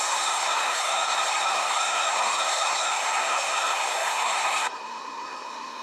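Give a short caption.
Electric heat gun running in spells.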